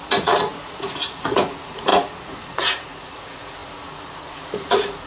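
Metal spoon scraping and clinking against a stainless steel cooking pot while cooked rice is scooped out: a string of short scrapes and knocks, most in the first three seconds and one more near the end.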